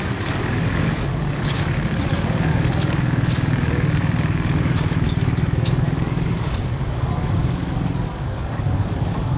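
A low engine rumble grows louder for several seconds around the middle, then eases off. Faint scattered clicks sound over it.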